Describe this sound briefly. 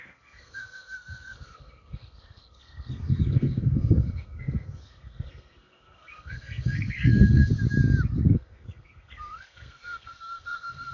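Birds calling outdoors with short whistled notes and faint chirps.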